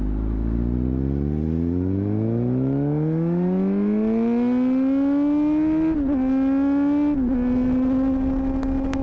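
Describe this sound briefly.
Suzuki GSX-R1000 inline-four motorcycle engine running at a steady low note.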